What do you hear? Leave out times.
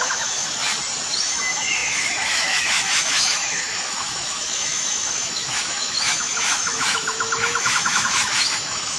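Natural ambience of several birds calling and chirping, with short rapid trills, over a steady high pulsing insect chirr.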